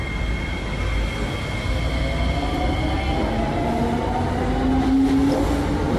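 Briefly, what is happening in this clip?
Six-car SMRT metro train running past on the track, growing louder, its motors whining in several gliding tones.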